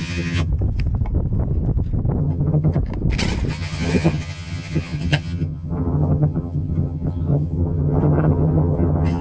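Cordless drill-driver running in short bursts while backing screws out of a window frame on a wooden hull: a brief whine right at the start, then a longer run of about two seconds a few seconds in. In between are small knocks and a low rumble from handling.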